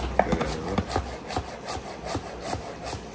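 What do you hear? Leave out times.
Rapid repeated scraping strokes during food preparation, with scattered sharper knocks.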